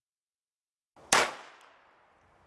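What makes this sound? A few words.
pistol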